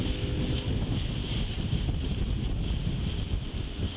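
Wind buffeting the microphone in gusts, over the wash of choppy water.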